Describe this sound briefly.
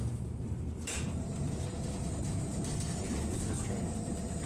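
Vintage electric railway car running along the track, heard from inside the car.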